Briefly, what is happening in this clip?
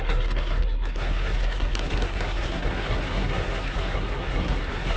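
Heavy rain pattering on a moving car, heard from inside the cabin, over the low steady rumble of the engine and tyres on the wet road.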